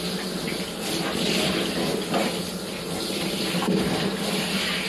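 Handheld shower spraying water over a mini pig in a bathtub: a steady rush of running water. A brief sharp sound stands out about four seconds in.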